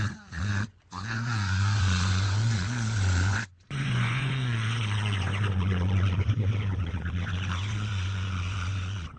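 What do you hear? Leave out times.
Wild orca vocalizing in imitation of a speedboat engine.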